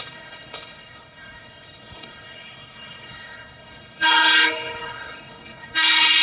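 Diesel locomotive's air horn sounding two blasts as the train approaches: a short one about four seconds in, then a longer one just over a second later. Each is a steady multi-note chord.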